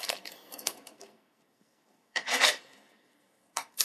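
Plastic rubbing and rustling in three short bursts as a plastic model kit runner is handled and slid aside.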